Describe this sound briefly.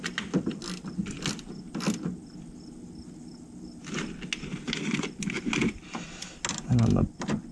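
Irregular small metallic clicks and clinks as wire ring terminals and battery terminal hardware are handled and fastened by hand at a truck battery, hooking up the negative ground feed.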